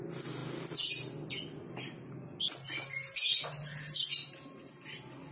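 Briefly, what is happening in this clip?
Small hand chisel shaving and scraping a carved wooden model in short, sharp scratchy strokes that come in irregular clusters, over a low steady hum.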